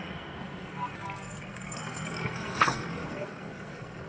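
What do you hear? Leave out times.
Steady noise of cars and trucks passing along a town street.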